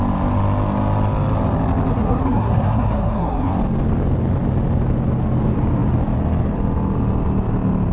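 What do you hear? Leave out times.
Harley-Davidson V-twin motorcycle engine under way with wind rush.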